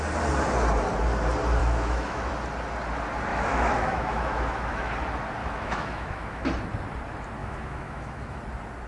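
Road traffic noise that swells twice as it runs, with wind rumbling on the microphone and two short clicks about six seconds in.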